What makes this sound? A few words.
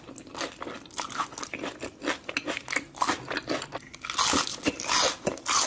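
eating onion rings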